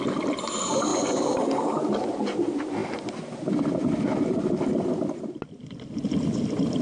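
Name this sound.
diver breathing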